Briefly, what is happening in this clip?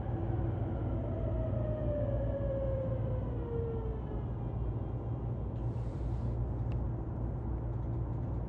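Running noise heard inside an E233-3000 series EMU motor car (MoHa E233-3639, with a Hitachi IGBT-VVVF inverter and MT75 traction motors).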